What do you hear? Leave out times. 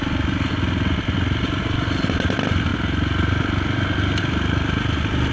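Single-cylinder four-stroke engine of a Honda TRX450 quad running steadily along at trail speed.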